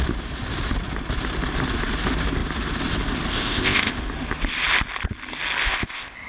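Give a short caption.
Speedboat running fast over open water, with heavy wind buffeting on the microphone.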